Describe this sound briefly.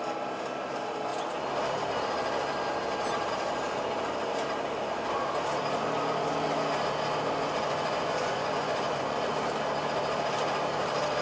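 Tractor diesel engine running under load while driving a Kobashi rotary tiller that churns through the soil.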